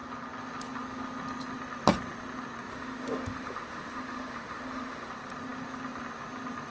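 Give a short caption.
Steady low electrical hum.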